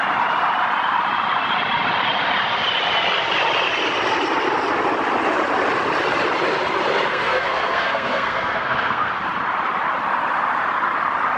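Airbus A380's four Engine Alliance GP7200 turbofans on final approach, passing close by: steady, loud jet noise with a whining tone that slides down in pitch as the aircraft goes past.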